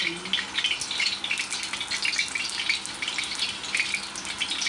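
Oil sizzling and crackling in a black wok as a piece of ginger fries in it: a dense, steady run of small quick pops.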